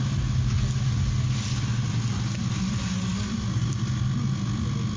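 Steady low hum of a running motor, unchanging throughout.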